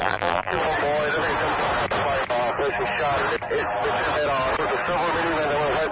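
Police radio traffic: an officer's voice over the radio reporting a person shot, talking without a break at an even level.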